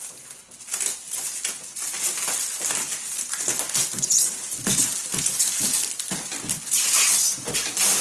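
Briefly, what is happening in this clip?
Plastic stretch-wrap film crackling and rustling as it is torn off the roll and pressed and smoothed over a cardboard box.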